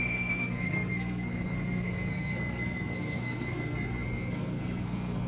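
A single high, wavering whistle-like tone that steps down in pitch after about a second and a half and fades out, over a steady low hum.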